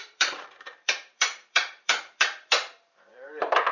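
Hammer striking a chisel wedged under the valve stem of a seized valve in a Briggs & Stratton 5 hp flathead engine block, with sharp metallic blows about three a second to drive the stuck valve up. The blows stop a little under three seconds in, and a short pitched sound follows near the end.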